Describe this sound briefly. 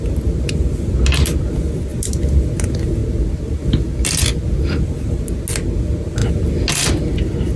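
Small plastic Lego bricks being pulled apart by hand, giving irregular sharp clicks and clacks as pieces unsnap and are handled among loose bricks, about seven louder ones among many faint ticks.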